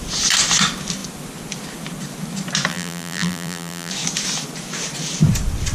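Scattered light metallic clicks and clinks of shotgun parts being handled at the barrel during reassembly, the loudest a quick pair about half a second in, with a low handling rumble near the end.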